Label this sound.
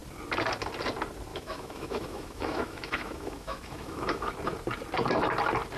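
pouring oil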